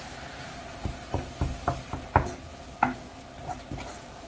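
Wooden spoon stirring flour into melted butter and oil in a granite-coated pot, a roux for béchamel, knocking and scraping against the pan in irregular taps from about a second in. A faint sizzle from the hot fat runs underneath.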